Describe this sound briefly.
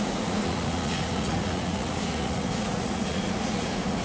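Steam-hauled train headed by the Garratt locomotive 6029 running along the line, heard from aboard: a steady rumble of wheels on the rails, with light clicks.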